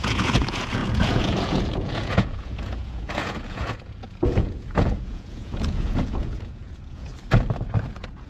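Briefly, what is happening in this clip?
Plastic bags, bubble wrap and foam packing rustling and crinkling as trash is pushed and pulled about, with scattered sharp cracks and knocks.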